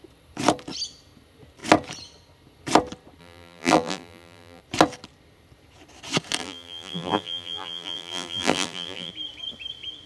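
Kitchen knife slicing through a cucumber on a cutting board, each cut ending in a sharp knock of the blade on the board, about one a second for six cuts, then softer, more irregular cuts. A steady high-pitched buzz joins about two-thirds of the way through.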